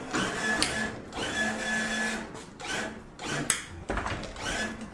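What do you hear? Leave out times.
Claw crane machine's gantry motors whirring in short runs as the claw is steered across the prize pile, with clicks and clacks from the mechanism in between.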